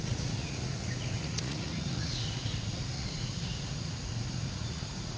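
Outdoor ambience: a steady low rumble with faint high chirping, and a single sharp click just under one and a half seconds in.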